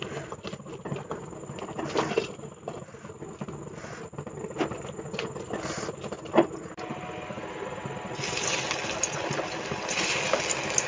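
Light clinks and scrapes of steel utensils on a steel plate as part-fried dal bada fritters are handled. From about six and a half seconds in, hot oil sizzles steadily, with two louder stretches of hissing as the shaped fritters go back into the kadhai for their second fry.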